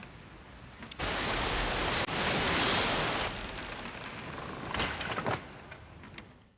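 Rushing storm noise of wind and sea waves, swelling suddenly about half a second in, with two sharp cracks about four and a half seconds in, then fading out.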